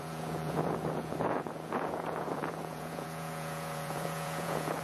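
Motorboat engine running steadily at speed, with water rushing past the hull and wind buffeting the microphone in short gusts.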